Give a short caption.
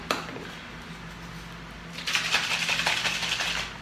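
Powdered infant formula being scooped from a tin into plastic baby bottles: scattered clicks and taps of the scoop against the tin and the bottle rims.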